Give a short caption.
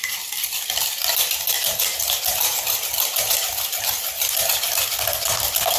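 Wire whisk beating a thin egg-and-sugar cake batter by hand in a glass bowl: rapid, steady clicking of the wires against the glass over the swish of the liquid.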